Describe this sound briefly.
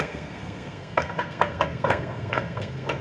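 Metal tools clinking and tapping on a tractor dual-clutch pressure plate assembly held in a clutch press.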